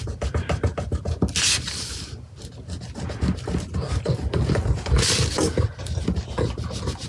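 A pencil scratching quickly back and forth along the edge of a cardboard box, shading the edges dark. Two louder scraping swishes come about one and a half seconds in and again past five seconds, the second followed by a sharp tick.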